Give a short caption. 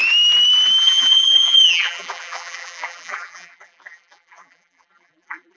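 Small audience clapping and cheering.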